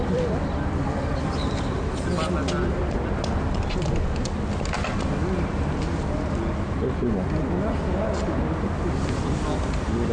marseille, place labadie
pendant le tournage de vieilles canailles